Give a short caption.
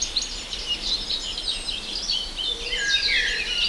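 Several songbirds singing over one another, with chirps, whistled phrases and fast trills.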